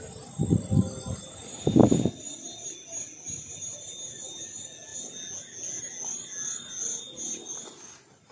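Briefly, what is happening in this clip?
Roosters crowing, a series of calls.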